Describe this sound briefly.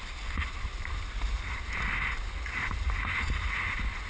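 Snowboard sliding over packed snow while being towed up a drag lift, a steady scraping hiss, with wind rumbling on the microphone.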